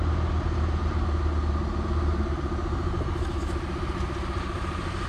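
Heavy diesel engine idling steadily with a deep, even hum.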